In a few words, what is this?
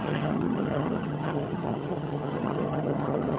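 jet engine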